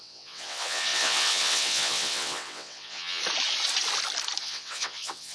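Two hissing sprays of water from an archerfish's spat jet, the second one spattering with many sharp droplet ticks as the water hits the leaves.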